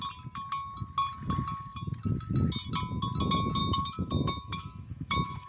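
A bell clanking irregularly, several strikes a second, over low crunching as a water buffalo tears and chews grass.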